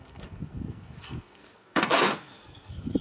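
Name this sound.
shovel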